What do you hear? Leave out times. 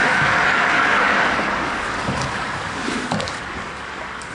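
Shallow river water splashing and sloshing as a person wades in with the red float of a submersible pump, with scattered knocks.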